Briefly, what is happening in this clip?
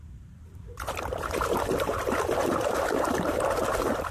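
Water splashing and swishing as a hand scrubs a plastic toy in a basin of muddy water.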